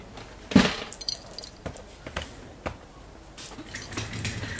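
Light handling sounds on a workbench: a ThinkPad T500 laptop is set down on a cutting mat. There is a soft knock about a second in, a few small clicks, then a short low rub near the end.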